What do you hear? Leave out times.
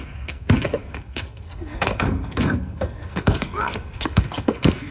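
Basketball bouncing on an asphalt driveway.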